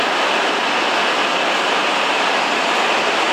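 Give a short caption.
E7 series Shinkansen train pulling out of the station, a steady rush of wheel and running noise as its cars slide past, with a faint high whine.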